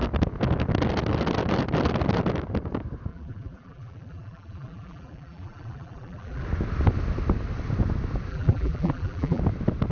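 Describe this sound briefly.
Wind buffeting the microphone with a crackling rush over the road and engine rumble of a moving car.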